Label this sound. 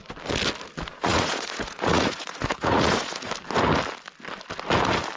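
pick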